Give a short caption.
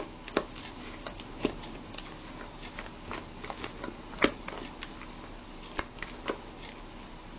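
Silicone spatula folding a thick chocolate cream-cheese batter in a stainless steel bowl.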